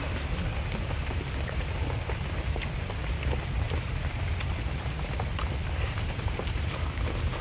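Steady rain falling on foliage and water, with scattered sharp drip-like ticks and one louder click about five seconds in.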